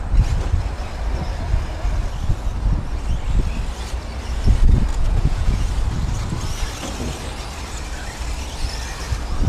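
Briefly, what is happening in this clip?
Radio-controlled 4x4 short-course trucks racing on a dirt track, a high whir from their motors and tyres rising and falling as they pass, over a steady low rumble. A few dull thumps stand out.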